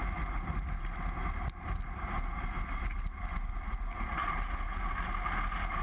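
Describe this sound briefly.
Steady wind rush over a GoPro in its housing on a bicycle coasting fast downhill, with tyre and road noise under it.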